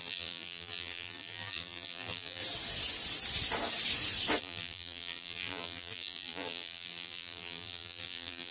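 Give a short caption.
Hot oil sizzling in a nonstick kadai as bay leaves are dropped in, with scattered crackles and the silicone spatula now and then scraping and tapping the pan.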